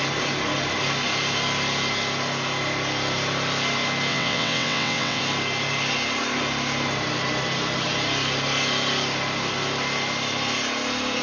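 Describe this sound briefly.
A handheld power tool running steadily against the steel frame of an International Scout 800, with a steady high whine over a rough grinding noise.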